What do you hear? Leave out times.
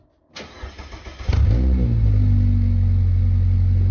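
Mazda MX-5 engine idling steadily through its original exhaust. After a short break it is cold-started through a new stainless-steel exhaust: the starter cranks briefly, the engine catches and holds a loud, steady fast idle.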